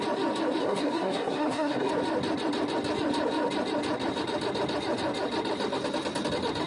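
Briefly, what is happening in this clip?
Fiat 640 tractor's four-cylinder diesel engine running steadily with a fast, even diesel clatter, just after a cold start at about −18 to −20 °C.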